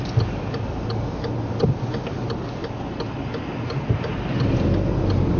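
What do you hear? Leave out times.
A car's turn indicator ticking steadily inside the cabin over the engine idling while the car waits to turn right.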